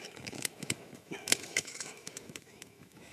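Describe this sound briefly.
Small wood campfire crackling.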